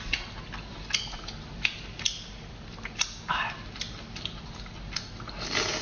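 Close-up mouth sounds of a person eating crawfish tails: irregular wet smacking and chewing clicks, with a short slurp about five and a half seconds in as a tail is sucked off the fingers.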